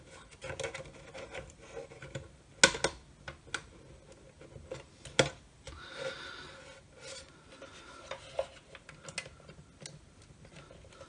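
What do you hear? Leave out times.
Plastic housing of a Milwaukee M18 multi-bay battery charger being handled and prised apart: scattered clicks, knocks and scraping of plastic.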